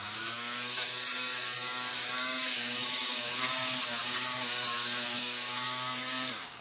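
Oscillating multi-tool, its blade wrapped in a cotton cloth, switched on with a click and rising in pitch as it comes up to speed, then running as a steady buzz while it polishes aluminum cylinder fins. Near the end it winds down and stops.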